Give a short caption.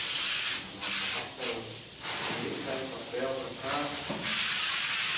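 Grey cement grout being rubbed and scraped by hand into the joints of ceramic wall tiles.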